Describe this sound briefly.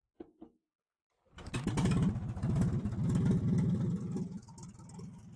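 Short knocks and clatters around the 1949 Case D tractor's four-cylinder engine.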